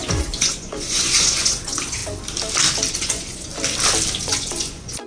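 Wet, uneven mixing sounds of a bare hand kneading raw chicken pieces in a yogurt, lemon-juice and spice marinade in a steel bowl. The sound cuts off suddenly near the end.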